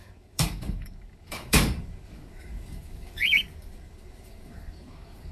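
Two sharp knocks, the second the louder, from a hand tool working on the screws that hold a plywood nest box to a wire-mesh cage. A cockatiel gives a short double chirp near the middle.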